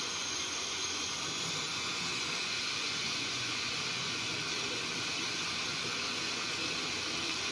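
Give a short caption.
ATR 42-500's right-hand Pratt & Whitney PW127 turboprop spooling up during engine start.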